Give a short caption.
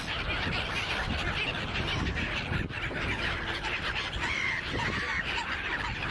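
A flock of gulls calling continuously while being fed, many short overlapping screeching calls at once, over a steady low rumble.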